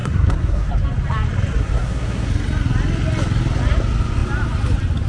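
Busy street-market ambience: scattered background voices of vendors and shoppers over a low, steady rumble of motorbike traffic.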